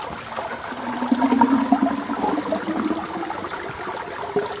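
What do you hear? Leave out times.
Trickling water running into a 48-ounce plastic water bottle held under the flow.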